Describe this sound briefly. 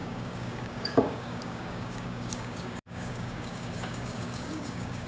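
Wire whisk beating a wet egg yolk batter in a glass mixing bowl, the wires clinking and ticking against the glass.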